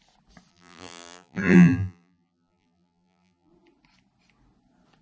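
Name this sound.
human breath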